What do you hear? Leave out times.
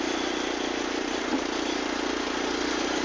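Linhai ATV's single-cylinder four-stroke engine running loud and steady, heard from on board while the quad is ridden.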